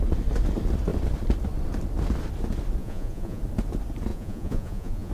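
Gusty wind buffeting the microphone, a low rumble that rises and falls unevenly, with a few faint ticks.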